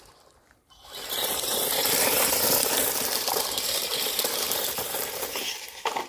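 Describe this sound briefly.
Traxxas E-Revo brushless RC truck driving over loose gravel, its tyres crunching and scattering stones in spurts.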